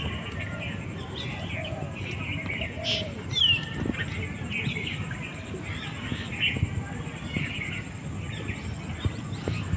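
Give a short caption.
Songbirds chirping and calling over and over, with short sharp chirps and quick rising and falling notes, over a thin steady high whine.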